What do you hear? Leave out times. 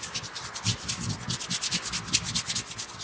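Fingers rubbing and scrunching through oiled hair against the scalp during a head massage.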